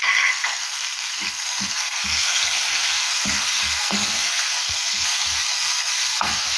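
Chopped tomatoes and onions sizzling in hot oil in a frying pan, with a steady hiss that grows a little louder about two seconds in. A wooden spoon stirs them, knocking and scraping against the pan several times.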